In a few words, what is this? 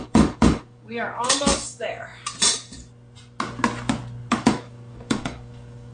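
stick blender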